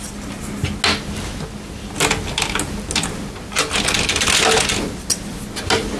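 Hard plastic clicks and clatter from a plastic electrical panel and its DIN-rail circuit breaker modules being handled. There is a sharp click, another about a second later, a short spell of rattling clatter midway, and one more click near the end.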